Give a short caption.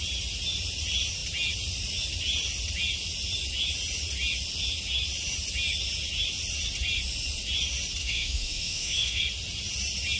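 A dense chorus of summer insects in a forest, a high-pitched buzzing that pulses rapidly and evenly, with a faint low rumble underneath.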